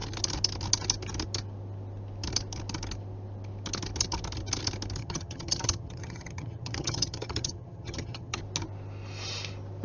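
Typing on a computer keyboard: quick runs of key clicks in several bursts with short pauses between them as a sentence is typed out.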